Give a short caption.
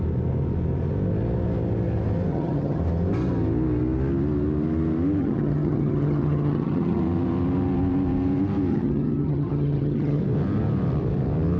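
Honda XR100R's small single-cylinder four-stroke engine revving up and down as the dirt bike is ridden hard through a motocross track, its pitch rising and falling with each acceleration and shift.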